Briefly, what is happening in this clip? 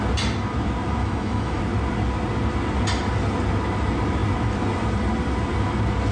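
Gas-fired glassblowing furnace running with a steady low roar, with a few short clicks over it.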